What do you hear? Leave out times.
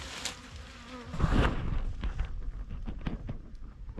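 Honeybees buzzing around an opened hive, a steady hum broken by scattered knocks and clicks as the hive is worked.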